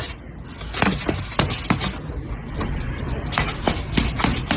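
A cat swatting and pawing at a person's hand: a dozen or so light taps and scuffs at irregular intervals, with a quieter stretch in the middle.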